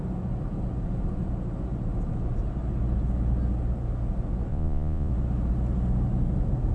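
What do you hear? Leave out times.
Steady engine hum with tyre and road noise, heard from inside the cabin of a moving vehicle on a wet road, with a few faint rattles.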